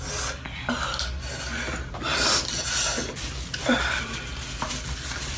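People breathing hard in short, noisy breaths from the burn of extremely hot chicken wings, with a few brief faint vocal sounds.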